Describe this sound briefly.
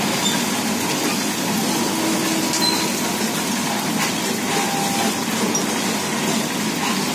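Freight train of open box wagons rolling past steadily, its wheels rumbling and clattering on the rails in an even, unbroken run.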